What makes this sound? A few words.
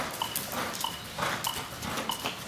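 metronome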